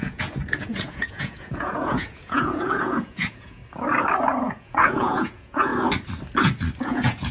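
Small dog growling in repeated rough bouts, with short sharp sounds between them.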